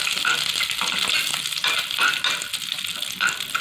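Cashew nuts sizzling as they fry in ghee in a non-stick pan while being stirred, with repeated short scrapes and clicks of the stirring utensil against the pan.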